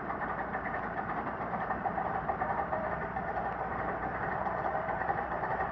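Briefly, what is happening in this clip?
A 15-inch gauge steam locomotive running with its train, giving a steady, rapid chuff that grows gradually louder.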